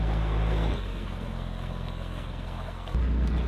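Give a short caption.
Narrowboat engine running steadily with a low hum, under rushing, churning water in the lock.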